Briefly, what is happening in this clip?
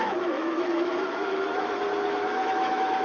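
Janome XL601 sewing machine motor running to wind a bobbin, with the needle disengaged so only the bobbin winder turns.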